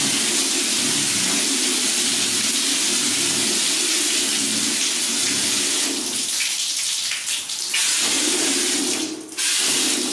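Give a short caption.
A hose jet of water splashing onto a car's painted bonnet in a steady hiss, dipping and breaking off briefly a few times as the stream is moved. The paint is being rinsed to test how the water beads and sheets off.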